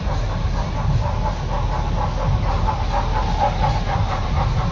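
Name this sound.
fairground ride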